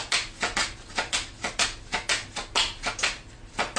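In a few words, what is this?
playing cards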